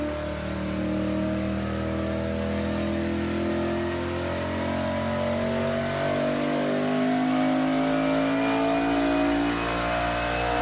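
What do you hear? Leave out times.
Koenigsegg Regera's twin-turbo 5.0-litre V8 with stock exhaust, pulling in one long, unbroken run.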